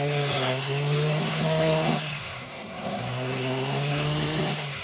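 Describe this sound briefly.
Petrol string trimmer (brush cutter) with a small two-stroke engine, revving up and falling back again and again as the throttle is squeezed and released while cutting grass.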